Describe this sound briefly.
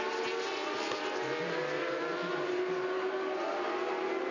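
A pack of 600 cc supersport racing motorcycles running hard around the circuit, several engines heard at once. Their pitch rises and falls as the riders change gear and pass by.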